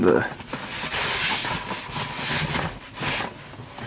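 Rustling and scraping of a fabric-covered folding solar panel being shifted on a minivan's dashboard, in a few short swells of noise.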